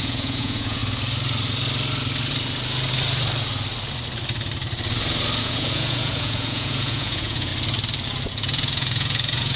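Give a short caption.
Honda Rancher 420 ATV's single-cylinder engine running steadily as the quad rides a muddy trail.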